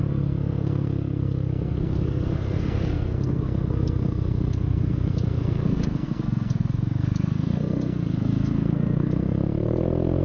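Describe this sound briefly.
Motor scooter engine running on the road, the rider's microphone picking it up directly.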